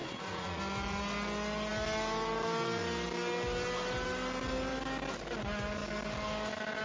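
Acura RSX Type S's 2.0-litre four-cylinder engine pulling under hard acceleration, heard from inside the cabin: the engine pitch climbs steadily, drops at an upshift about five and a half seconds in, then climbs again.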